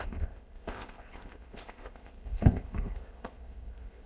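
Scattered knocks and twig cracks from a dead branch being pulled with a long pole hooked over it, the loudest about two and a half seconds in, over a steady low rumble.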